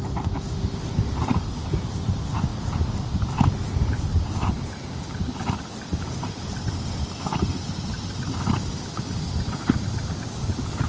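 Hoofbeats of a Trakehner gelding moving under a rider on grass: soft knocks and thuds coming about once a second.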